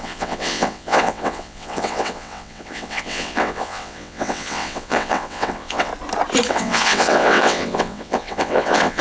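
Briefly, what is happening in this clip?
Hard plastic clicks, knocks and rattles from a Trixie Move2Win dog strategy board as a dog pushes its sliders and drawers with nose and paws, coming irregularly throughout.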